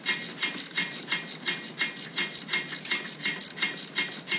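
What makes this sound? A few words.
ratchet wrench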